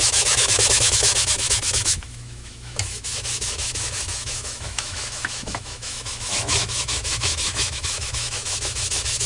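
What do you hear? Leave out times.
A dark cloth rubbing back and forth over a brown leather tassel loafer in steady buffing strokes, broken by several brief pauses.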